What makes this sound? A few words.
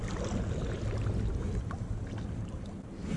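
wind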